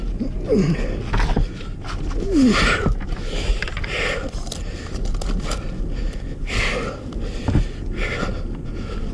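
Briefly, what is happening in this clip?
A stranded cat in a tree meowing several times, each cry short and falling in pitch, over the scraping and rustling of a climber's gear and body against bark and branches.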